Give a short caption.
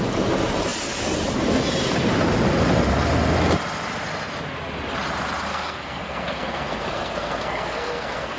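Diesel engine of a MAN 10t gl eight-wheel military truck running under load as the truck crawls over a wave track.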